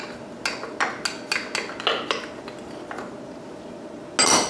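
Wooden spoon tapping against a small dish, knocking chopped garlic into a crock pot: a quick run of light taps, then one louder knock near the end.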